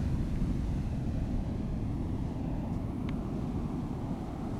Sound effects > Natural elements and explosions
CapeCoast Ghana Waves1 NK
The immense, powerful sound of strong, crashing waves on Ghana's Cape Coast, where the Gulf Of Guinea - the northernmost part of the tropical Atlantic Ocean - meets the land. Can be used to perhaps reflect a storm at sea, or the sound of the deep ocean. Recorded on a Tascam DR-05X. 16-bit PCM.
Africa, Atlantic, Beach, Current, Field-recording, Ghana, Gulf, Natural, Nature, Ocean, Power, Sea, Storm, Water, Waves, West-Africa, Wind